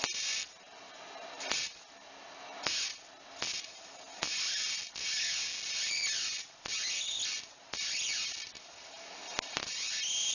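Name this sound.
electric arc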